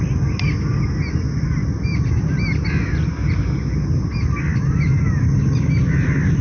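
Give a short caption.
Many birds chirping and calling over a steady low rumble.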